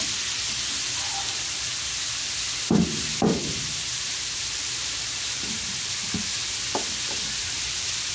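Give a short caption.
A jar of pepper rings being opened and emptied into a cooking pot.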